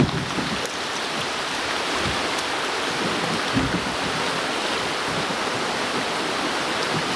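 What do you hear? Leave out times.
Steady rush of fast-flowing river water running over shallow rapids, with a few dull knocks.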